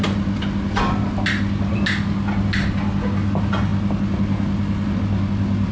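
Kitchen knife chopping red onion on a plastic cutting board: a handful of separate sharp knocks over the first three or four seconds, over a steady low hum.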